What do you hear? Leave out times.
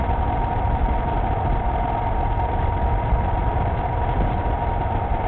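Motorcycle engine running at a steady cruise while riding, a loud, even drone with no change in pitch, picked up by a camera mounted on the bike.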